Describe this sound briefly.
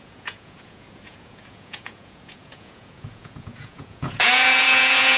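Cordless electric screwdriver tightening a screw on the hub of a small RC car.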